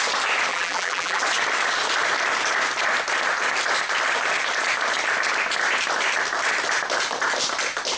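Audience applauding, steady and dense, thinning out into scattered separate claps near the end.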